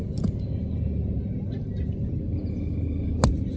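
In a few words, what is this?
golf club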